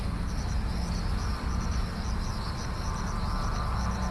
蘭陽大橋, Yilan County - Trains traveling through
Traffic Sound, Trains traveling through
Sony PCM D50+ Soundman OKM II
Wujie Township, 五結堤防道路, July 2014